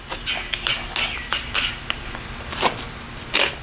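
Plastic deli-cup lid being handled and pried open: a scattered series of about seven sharp clicks and taps with light scraping, the loudest near the end.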